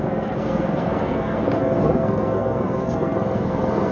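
Steady background rumble of distant engine noise, with a few faint steady hums running through it.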